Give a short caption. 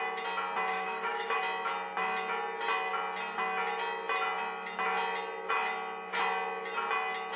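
A peal on all four church bells, pitched E, B-flat, A-flat and G-flat.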